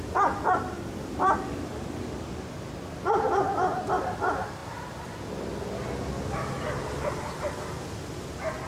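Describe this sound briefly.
Dog barking in short, separate barks.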